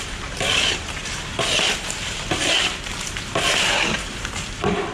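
Metal shovel scraping through sand bedding and flinging it, in repeated strokes about once a second, with one sharp knock of the shovel near the end.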